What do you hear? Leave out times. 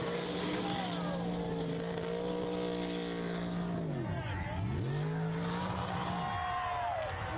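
Mud truck engine revving hard as the truck drives through a deep mud pit.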